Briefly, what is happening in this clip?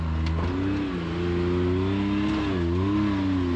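Side-by-side UTV engine running at low speed with the throttle worked on and off, its pitch rising and falling over and over, over a steady high whine.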